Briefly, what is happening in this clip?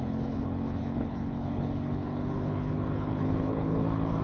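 Aprilia Tuono 660's parallel-twin engine under way.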